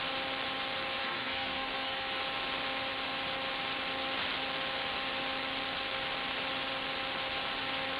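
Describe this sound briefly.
Steady electrical hum, a stack of fixed tones that never changes in pitch, over a constant hiss: noise on the analog FPV video link's audio channel.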